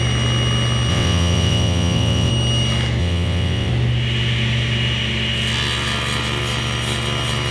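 Table saw running with its blade cutting into a board edge-on, a stopped cut that forms a notch in the end piece. A steady motor hum and whine run throughout, and the cutting turns hissier a little past halfway.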